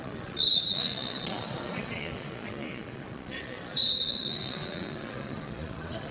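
Referee's whistle blown twice in a gym: a shrill, steady blast about half a second in lasting nearly a second, and a louder, longer one about four seconds in, over the murmur of the crowd.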